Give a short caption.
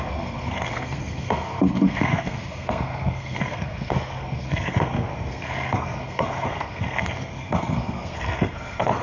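Fireworks going off.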